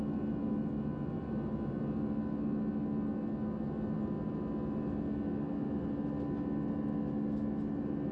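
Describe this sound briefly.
Airbus A320 cabin noise from a window seat: a steady jet-engine and airflow drone with a low hum and a slow throb in it.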